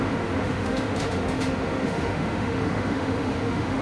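AC Infinity Raxial S4 inline booster duct fan running steadily on its high speed setting: a rushing of air through the ducting over a low hum. A few faint, brief rustles about a second in.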